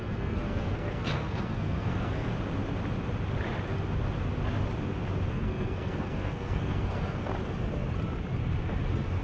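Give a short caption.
Motorbike engine running steadily at cruising speed, with wind rushing over the camera microphone as the bike rides along the road.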